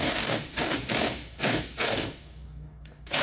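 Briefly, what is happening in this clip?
Cordless impact wrench hammering in bursts on the front fork-tube clamp bolts of a 1986 Polaris Scrambler three-wheeler, loosening them.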